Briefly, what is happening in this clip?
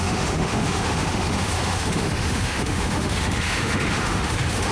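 Strong wind buffeting the microphone of a camera riding along on a bicycle: a loud, steady, fluttering rumble.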